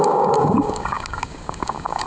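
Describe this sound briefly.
Underwater ambience.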